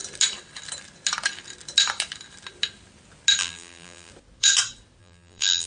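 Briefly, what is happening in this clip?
Raisins and sultanas scraped from a ceramic dish into a glass jar with a wooden spoon: about ten sharp, irregular clinks as the dish and spoon knock against the glass jar, each ringing briefly, with softer ticks of fruit dropping in between.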